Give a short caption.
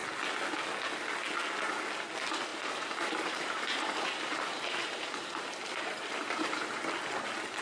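Bicycle tyres rolling over a gravel rail-trail surface: a steady crunching hiss scattered with many small clicks and rattles.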